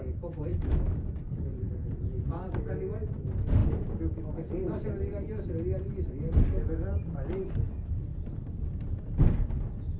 Del Faro Ibilbidea, San Sebastián, Gipuzkoa, Espagne - finiculare 02
finicular
Captation : ZOOMH6
Gipuzkoa, Euskadi, España, 28 May 2022, 17:30